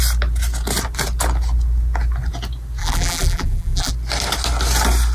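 Paper banknotes rustling and crinkling as they are handled and tucked into a ring-binder cash envelope, heard as faint, irregular crisp crackles.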